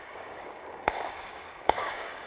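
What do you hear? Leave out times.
A pack of deer hounds baying on a drive.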